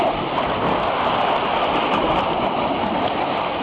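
Loud, steady rush of fast-flowing water churning through a concrete channel, with splashing as a person wades through it.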